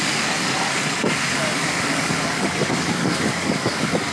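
Traffic noise from slow-moving vehicles driving past, with one sharp knock about a second in and a run of short irregular knocks in the second half.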